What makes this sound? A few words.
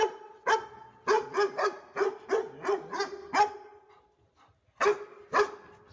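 dog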